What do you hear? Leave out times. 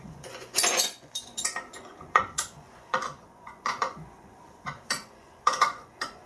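Irregular metallic clinks and clatter of steel nuts being worked off the studs of a rusty iron steam engine main bearing block, by hand and with a spanner, and set down on the metal.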